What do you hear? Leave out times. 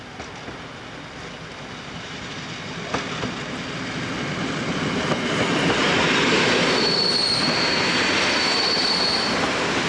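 A train passes close by, growing louder to a peak.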